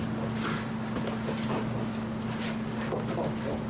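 Cardboard toy box being opened by hand: a few light scrapes and taps of cardboard as the end flap is worked open, over a steady low hum.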